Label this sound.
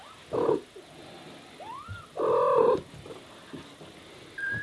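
cat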